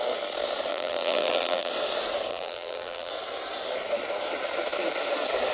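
Steady static hiss from a RadioShack handheld weather radio's speaker, with no voice on the weather channel.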